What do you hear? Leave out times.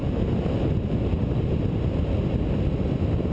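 Steady rush of wind and road noise from a Honda ST1300 motorcycle cruising at highway speed, heard through a camera mounted on its fairing, with the wind buffeting the microphone.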